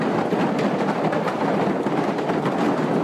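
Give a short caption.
Heavy hail pelting pavement and parked cars: a dense, continuous clatter of small impacts.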